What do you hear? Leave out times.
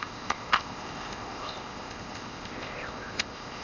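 Steak sizzling on a metal grill grate over a firebox stove's fire: a steady hiss broken by about half a dozen sharp crackles and pops.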